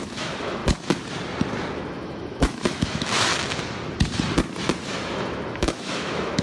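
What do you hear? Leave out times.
A fireworks display going off.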